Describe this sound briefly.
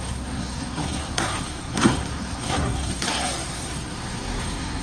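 Mack MR garbage truck's diesel engine running and revving, with air brake hisses, a few short beeps and sharp clanks as it pulls up to curbside carts.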